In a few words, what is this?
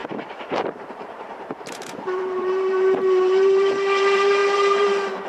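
steam locomotive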